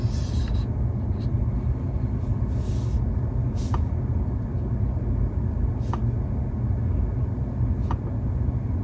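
Light fingertip taps on a car's infotainment touchscreen, about five short clicks a couple of seconds apart, over a steady low hum inside the car cabin.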